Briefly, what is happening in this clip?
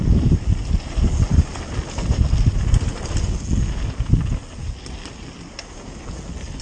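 Wind buffeting the microphone of a mountain bike rider descending at speed, over the sound of tyres rolling on a gravel trail and scattered clicks and rattles from the bike over bumps.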